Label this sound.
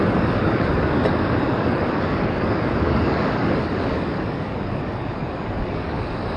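surf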